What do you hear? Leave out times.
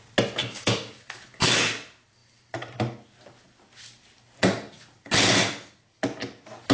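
Handheld power driver with a socket on an extension, run in short bursts to back out the sump bolts of a Briggs & Stratton Intek engine. About a dozen uneven bursts.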